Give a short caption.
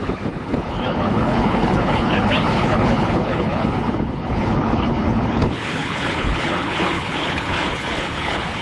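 Steady low rumble of a moving vehicle with wind buffeting the microphone.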